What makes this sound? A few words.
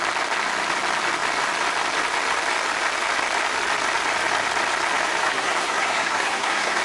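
applause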